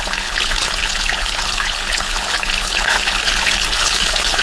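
Sardine fillets sizzling in hot olive oil in a nonstick frying pan: a steady crackling hiss. A few sharper clicks come from a fork moving the fish against the pan, the strongest about three seconds in.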